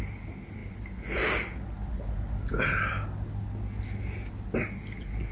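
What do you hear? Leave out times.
Two short sniffs through a runny nose close to a phone's microphone, with a couple of light handling clicks from the phone and a low steady hum underneath.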